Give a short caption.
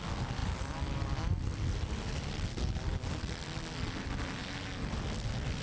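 Several compact demolition-derby cars' engines running hard and revving up and down together, with occasional bangs of impacts.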